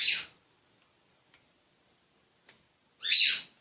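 A bird squawking twice: two short, sharp, high-pitched calls about three seconds apart, the second louder.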